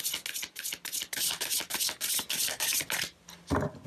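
Tarot cards being shuffled by hand: a quick run of card flicks, about seven or eight a second, that stops about three seconds in. A single loud thump follows near the end.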